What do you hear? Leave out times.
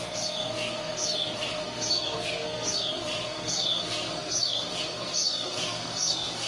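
A 10 kW HTS DC induction heating machine running, with its S45C steel billet turning in the superconducting magnet's field.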